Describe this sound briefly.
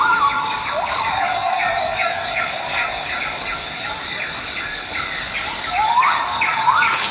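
Wild birds calling in three bouts, each a run of loud whistled notes that sweep up and slide back down. Under them runs a steady high insect drone and a fast, even ticking of chirps.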